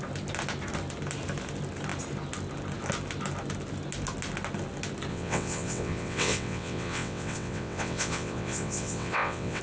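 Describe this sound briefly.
Knife scraping and cutting singed lamb trotters on a wooden cutting board: a steady run of quick scratchy scrapes and clicks, broken by a few sharper knocks of blade and bone on the board.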